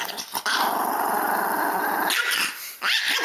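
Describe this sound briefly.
Pomeranian growling in long unbroken stretches, broken by sharp barks and yips, as it attacks a TV remote held in front of it.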